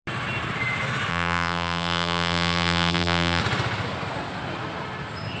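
Busy city road traffic: motorbike and auto-rickshaw engines running, with a passing vehicle swelling loudest about halfway through. Short horn toots sound near the end. The sound begins after a brief moment of silence.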